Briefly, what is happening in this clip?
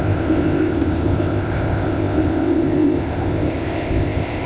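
Inside a passenger train carriage running at speed: a steady rumble from the train in motion with a constant low hum.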